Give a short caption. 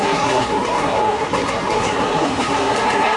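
WDP4D diesel locomotive's horn sounding in repeated blasts.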